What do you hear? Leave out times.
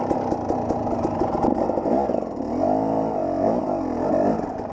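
KTM 300 XC-W two-stroke dirt bike engine working up a steep rocky climb, its pitch rising and falling as the throttle is worked.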